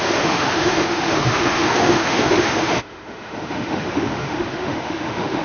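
Shallow, fast-flowing muddy stream rushing over rocks. It is loud and steady at first, drops suddenly about three seconds in, and carries on more quietly.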